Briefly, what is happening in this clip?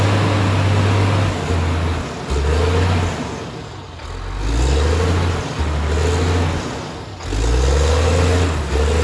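2010 CAT 545C grapple skidder's diesel engine running under load as the machine drives and manoeuvres, its pitch rising and falling with the throttle.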